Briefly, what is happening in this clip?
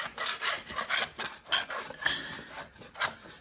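Hand-held scraper stripping old wallpaper off a wall.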